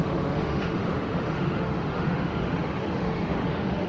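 Boeing 737 jet engines running, a loud steady roar with a thin high whine slowly falling in pitch.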